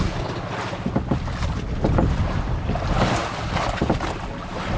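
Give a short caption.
Wind buffeting the microphone in a steady rumble, with sea water sloshing and lapping against a small boat.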